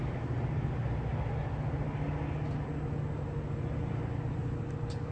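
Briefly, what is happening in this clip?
Diesel locomotive engine running with a steady low drone, slowly growing fainter.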